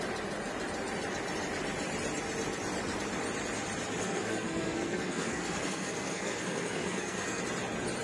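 A bus engine running steadily under way, with road noise, heard from inside the driver's cab.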